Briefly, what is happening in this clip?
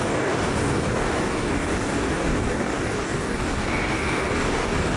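Airflow rushing over a camera riding on a radio-controlled F-86 Sabre model jet in flight, with a thin high whine from the model's power unit.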